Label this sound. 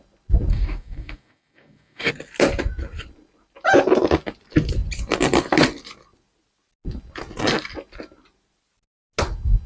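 packaging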